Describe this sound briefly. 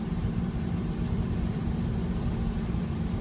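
Engine hum and road noise of an FSO Polonez, heard from inside its cabin while it cruises at a steady speed, with no revving or gear changes.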